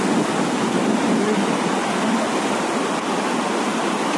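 Floodwater of a swollen river rushing past, a steady, even rush of water noise.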